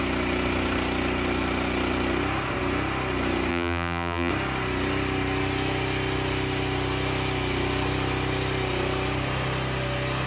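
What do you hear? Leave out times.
Engine of a hydraulic log loader running steadily, its hum shifting in pitch as the hydraulics take load while the grapple boom swings and lifts logs.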